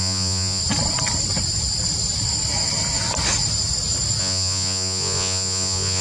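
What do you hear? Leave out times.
Steady, high-pitched insect chorus holding two continuous tones.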